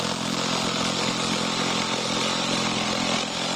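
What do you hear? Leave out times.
Reciprocating saw cutting an opening through house siding, running in about five bursts separated by short stops as the blade is repositioned.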